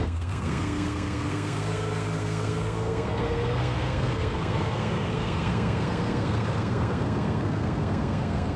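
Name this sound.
race car engine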